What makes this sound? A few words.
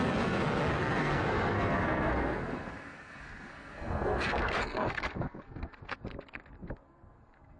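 model rocket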